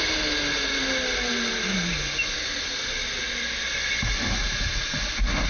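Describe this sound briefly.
OTL Storm electric go-kart's motor whining, its pitch rising and falling with speed.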